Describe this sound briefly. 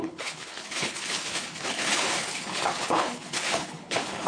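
White tissue paper in a cardboard shoebox rustling and crinkling as hands fold it back from the shoes.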